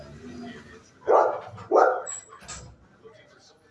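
A dog barks twice, loudly, about half a second apart, a little over a second in.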